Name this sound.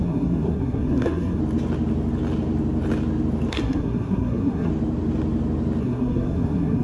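chip crunch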